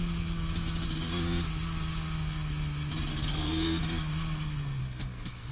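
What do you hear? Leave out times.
Yamaha single-cylinder quad engine running under load while riding, mostly holding steady revs.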